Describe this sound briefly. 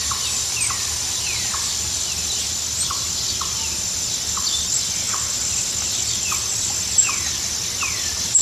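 Woodland birdsong.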